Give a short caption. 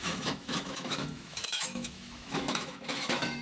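Sheet-metal stovepipe sections clinking, clanking and scraping as they are slid out of a camp wood stove's firebox and fitted together.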